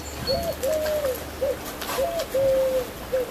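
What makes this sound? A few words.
dove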